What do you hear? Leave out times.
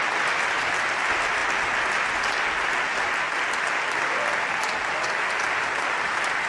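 Audience applauding: after a brief hush.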